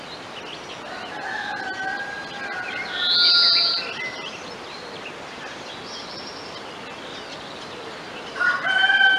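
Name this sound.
rooster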